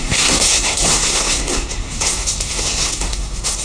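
Thin clear plastic packaging bags crinkling and rustling in irregular bursts as they are handled by hand.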